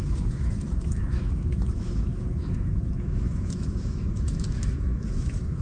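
Steady low rumble of wind buffeting the microphone, over faint ticks and rustles of a wet nylon gill net being hauled by hand into a small wooden boat.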